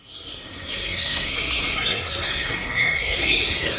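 Several birds singing and chirping in short whistled phrases over a low, steady background rumble, fading in from silence just after the start.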